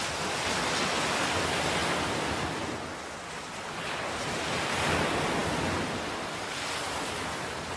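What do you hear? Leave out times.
Ocean surf washing in and out, swelling and ebbing a few times.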